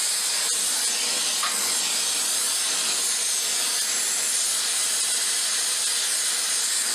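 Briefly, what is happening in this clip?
Gas torch hissing steadily on a hot steel pipe held in a vise.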